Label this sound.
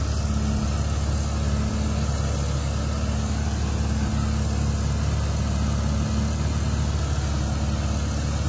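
engine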